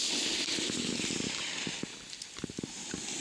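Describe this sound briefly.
Snowboard sliding and scraping over fresh snow.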